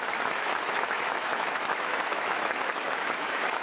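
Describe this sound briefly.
Large theatre audience applauding densely and steadily, a long closing ovation for the cast at the curtain call.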